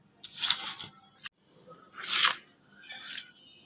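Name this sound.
mortar and pestle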